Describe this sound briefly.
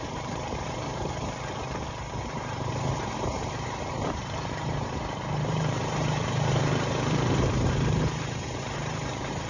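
Engine and road noise from a small vehicle in motion, heard from on board through its open side.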